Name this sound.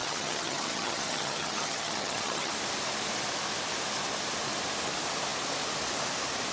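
waterfall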